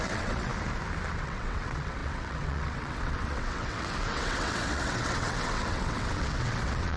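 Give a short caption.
Rainy city street ambience.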